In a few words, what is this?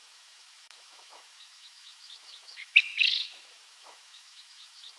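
quail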